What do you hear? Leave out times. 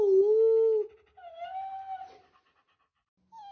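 German Shepherds vocalizing: a few short, arching, howl-like calls in the first part.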